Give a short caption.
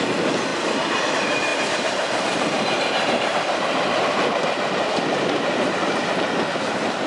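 Freight train of double-stack container cars and centerbeam lumber flatcars rolling steadily past on a steel girder bridge, a continuous clatter of steel wheels on the rails.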